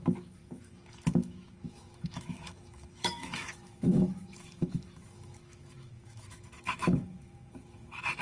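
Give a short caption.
Chef's knife cutting raw chicken breast on a wooden cutting board: irregular knocks of the blade striking the board, with lighter clicks and handling of the meat between them. A faint steady hum runs underneath.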